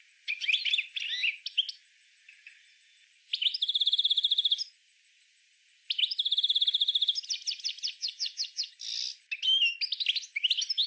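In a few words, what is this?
songbird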